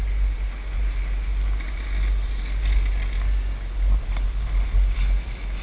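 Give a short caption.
Wind buffeting a GoPro's microphone: a low, uneven rumble that rises and falls in strength.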